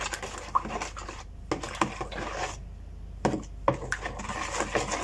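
Quick light clicks and taps with some rustling, as eggs, milk and salt go into a plastic mixing bowl and are handled with a spoon. There is a short lull about two and a half seconds in.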